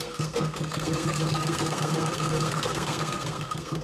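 Sewing machine stitching a zipper seam into a kameez at a steady fast speed: a steady hum with a rapid run of needle ticks, stopping near the end.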